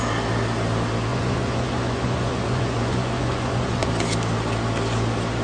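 Steady low hum of room background noise, with a small knock about half a second in and a few faint light clicks near the middle from a trading card being handled and turned over.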